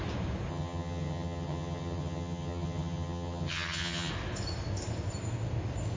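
Baseball bat swung hard, a short sharp swish about three and a half seconds in, with the tail of another swing just at the start, over a steady low hum. Faint high squeaks follow the second swing.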